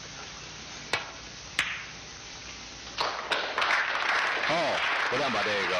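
Snooker balls clicking: the cue striking the cue ball and, about half a second later, the cue ball hitting an object ball. Another knock follows about three seconds in, then audience applause swells and carries on.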